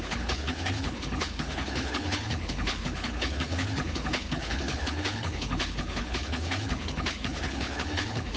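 Fast techno track in a DJ mix: a steady, repeating bass pulse under dense, driving hi-hats, with a chugging, machine-like texture.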